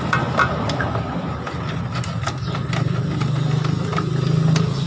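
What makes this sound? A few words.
vehicle engine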